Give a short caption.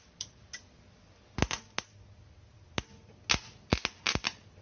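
Short, sharp electrical snaps of a 7018 welding rod sparking against steel, fed from a single 12-volt car battery through jumper cables. They come irregularly in small clusters. The rod sparks but never holds a steady arc: 12 volts does not give enough current to weld.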